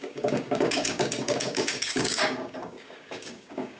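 Old steel bar clamp clicking and rattling rapidly as it is fitted and set down on a wooden shelf board, busiest in the first two and a half seconds, then a few lighter knocks.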